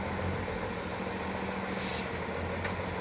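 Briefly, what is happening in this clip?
Praga V3S six-wheel-drive trial truck's diesel engine working at low revs as the truck crawls over rough ground.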